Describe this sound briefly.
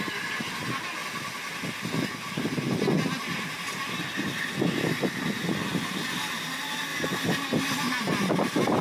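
Motorboat running at speed, its engine under wind buffeting the microphone in irregular gusts.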